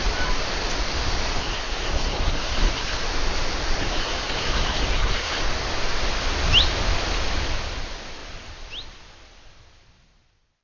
Wind, Pripyat, Ukraine - Wind in the trees
Apart from the occasional bird, Pripyat was very quiet. The wind in the trees is evident here and with the exception of Neil's video camera turning on (at about 25 seconds into this recording), the lack of man made noise is extremely pleasant.
Schoeps CCM4Lg & CCM8Lg M/S in modified Rode blimp directly into a Sound Devices 702 recorder
Edited in Wave Editor on Mac OSx 10.5